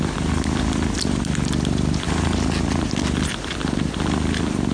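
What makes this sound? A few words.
cat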